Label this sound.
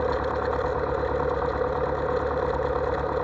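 airplane engine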